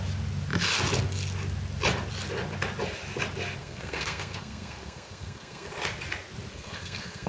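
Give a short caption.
Scissors snipping lining paper and the paper rustling as it is cut and peeled back from the wall.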